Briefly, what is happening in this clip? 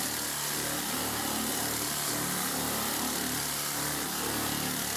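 Pneumatic air file (straight-line sander) with 40-grit paper sanding body filler.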